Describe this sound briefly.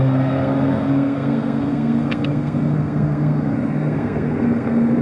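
Formation of nine Pilatus PC-7 turboprop trainers flying past: a steady, layered propeller drone whose pitch shifts slowly.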